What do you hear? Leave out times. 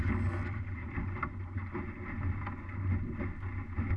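Water rushing and slapping along the hull of an MC scow under sail, with wind noise on the microphone and frequent short knocks and splashes.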